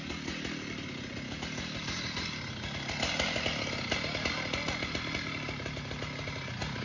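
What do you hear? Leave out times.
Large two-stroke chainsaw cutting into the base of a rain tree trunk.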